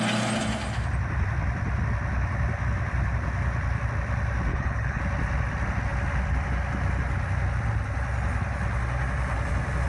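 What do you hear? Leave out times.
Diesel engine of an International tractor running steadily under load while pulling a seed drill.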